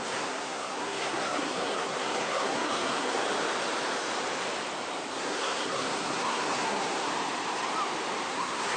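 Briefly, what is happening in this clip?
Sea waves breaking in foam and washing up the beach.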